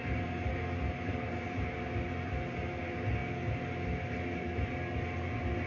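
Steady mechanical hum with a constant whine and a low, uneven rumble beneath it.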